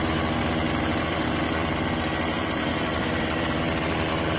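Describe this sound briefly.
ATV (quad bike) engine running with a steady pitch.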